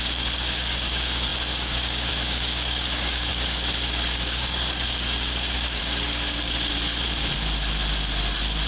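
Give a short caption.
1979 Toyota pickup's 20R 2.2-litre four-cylinder engine idling steadily, heard close at its carburetor.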